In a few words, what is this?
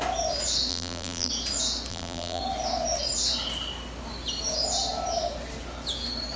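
greenfinch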